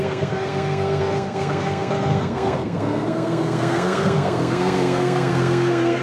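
Jeep Grand Cherokee tough truck's engine running hard at high revs on a dirt course; the revs drop briefly about two and a half seconds in, then climb again, with the tires churning dirt.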